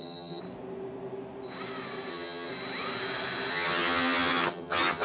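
Cordless drill driving a speedometer cable. About two seconds in it starts up, and its whine climbs in pitch as it speeds up, then it stops abruptly about a second before the end, followed by two short spurts. The cable spins freely, turning the speedometer.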